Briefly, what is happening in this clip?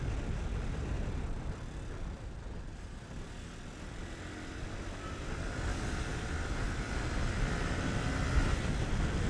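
Motorcycle being ridden on a road: a rush of wind over the bike-mounted camera's microphone with engine and road noise.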